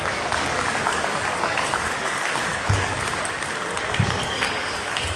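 Table tennis balls clicking off bats and tables from many tables at once in a busy hall, over a murmur of voices, with a few low thuds.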